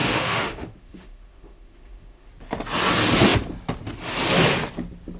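Cardboard firework cake box being handled and slid over a table top: three rustling scrapes of about a second each, near the start, around three seconds in and about four and a half seconds in.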